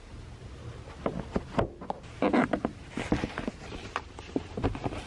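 Handling sounds from a woven blanket being hung over a car's side window and fastened with metal binder clips: irregular clicks, taps and rustles. The sharpest click comes a little under two seconds in.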